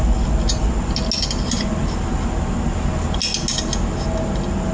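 Light metallic clicks and clinks of an open-end spanner on the hub nut of a cast-iron treadle sewing machine wheel as it is worked loose: a few scattered ticks, with a quick cluster of three about three and a half seconds in.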